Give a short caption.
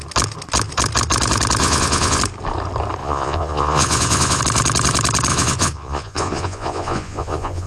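Paintball markers firing rapid strings of shots at close range, a fast clatter of pops.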